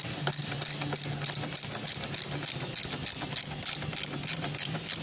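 Socket ratchet wrench clicking steadily, about four clicks a second, as it tightens the clamp on a car battery terminal.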